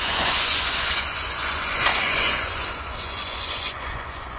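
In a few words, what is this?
smoke bomb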